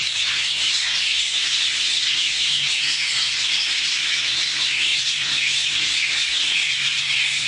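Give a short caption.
A dense, steady chorus of many birds chirping and calling at once, a whole flock sounding together in the trees at dusk.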